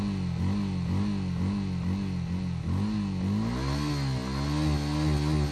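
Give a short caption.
Suzuki Gixxer SF 150's single-cylinder engine revved through its exhaust.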